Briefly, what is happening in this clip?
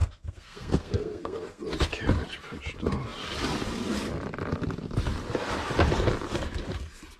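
Cardboard boxes and plastic storage bins being shifted and rummaged through by hand: repeated rustling, scraping and dull thunks.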